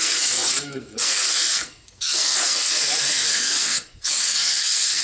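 Pneumatic air ratchet running in four short bursts with brief pauses between, a dense hiss of exhaust air over the ratcheting, as it tightens a bolt on the turbocharger.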